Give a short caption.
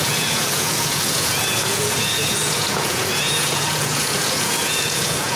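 Steady outdoor hiss.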